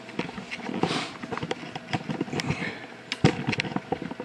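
Scattered light knocks and clicks of footsteps and handling while walking across a small workshop, with one sharper knock about three and a half seconds in. A faint steady hum runs underneath.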